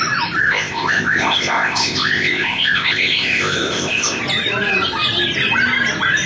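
Several caged white-rumped shamas (murai batu) singing at once in contest, a dense, unbroken tangle of overlapping whistles, trills and harsh calls.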